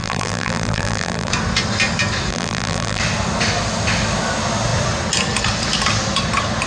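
Metal spoon clinking and scraping against a steel mixing bowl as okonomiyaki batter is scooped and spread on a hot griddle: scattered sharp clicks in small clusters, over a steady low hum.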